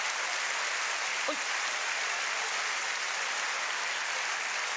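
Live audience applauding steadily, with one short falling call from the crowd about one and a half seconds in.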